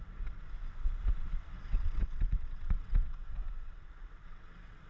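Low rumbling thumps and knocks on the GoPro's microphone, from wind and handling as the rod is held against a fish, heaviest in the first three and a half seconds, over waves washing up the beach.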